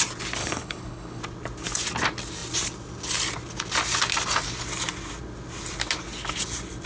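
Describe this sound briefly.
Vintage paper documents handled by hand: dry rustles, slides and crisp snaps of old paper sheets being picked up, turned over and leafed through, irregular.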